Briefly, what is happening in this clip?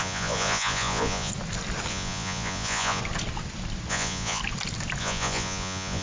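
Water lapping and splashing against a small wooden outrigger canoe under a steady low rumble, with scattered sharp knocks and splashes.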